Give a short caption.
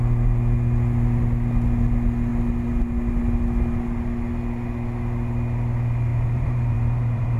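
Beechcraft Baron 58's twin piston engines and propellers droning steadily in cruise flight.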